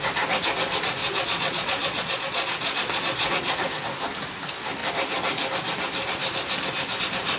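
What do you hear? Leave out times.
Hand metal file rasping along a multitool's blunt knife blade in quick, even back-and-forth strokes, sharpening the edge.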